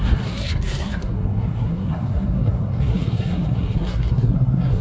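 Steady low hum of an electric trolling motor holding the boat in place on anchor mode, with a few brief scratchy noises over it.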